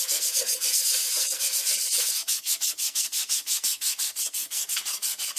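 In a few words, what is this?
sandpaper, spray can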